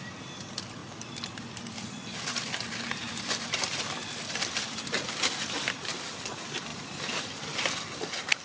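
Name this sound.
leaves rustling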